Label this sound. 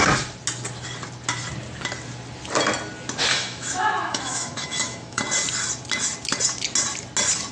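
spatula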